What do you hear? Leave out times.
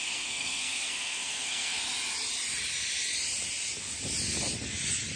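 LMS Jubilee class 4-6-0 steam locomotive No. 45596 Bahamas venting steam in a loud, steady hiss.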